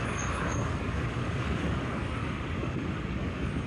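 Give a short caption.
Steady low rumble of distant road traffic, with small birds giving several short, thin, high chirps spread through it.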